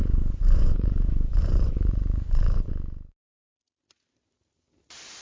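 A cat purring loudly, four slow breath cycles over about three and a half seconds, then it stops. A short burst of hiss comes just before the end.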